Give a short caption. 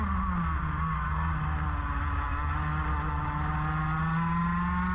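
Racing kart engine heard on board.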